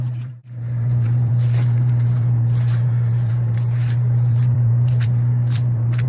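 Steady low hum of a power plant, under crackly rustling of footsteps through grass and phone handling. The sound drops out briefly about half a second in and cuts off abruptly near the end.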